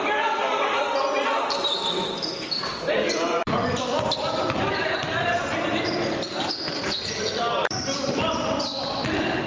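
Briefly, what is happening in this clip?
A basketball being dribbled on a gym floor, repeated bouncing thuds, under the continuous talk and calls of players.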